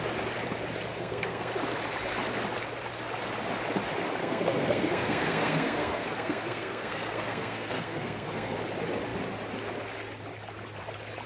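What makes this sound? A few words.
sea waves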